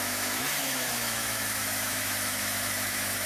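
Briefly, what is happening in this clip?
Craftsman Speed Start 29cc four-stroke string trimmer engine running at a fast idle while its idle speed is turned down.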